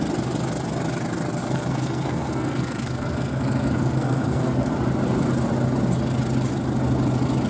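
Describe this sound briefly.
A diesel passenger train running close by, with a steady low engine hum over rumbling rolling noise as its coaches move past slowly.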